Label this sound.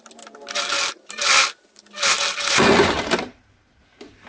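fabric rustling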